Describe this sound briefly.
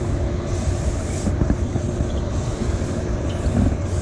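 Wind buffeting the microphone on open water, a steady low rumble, with a faint steady hum running underneath.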